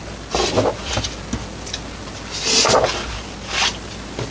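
Sheets of patterned scrapbook paper being handled, slid and laid down, rustling in a few short bursts, the loudest about two and a half seconds in.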